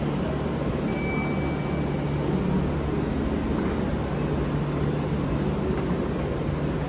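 Steady hum of a JR Central 315 series electric train standing at the platform, its onboard equipment running, over station platform hubbub. A faint, thin high tone sounds briefly about a second in.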